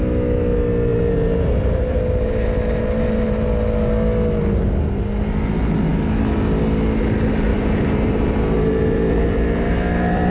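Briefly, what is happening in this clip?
Aprilia Tuono V4 Factory's V4 engine heard onboard at track pace.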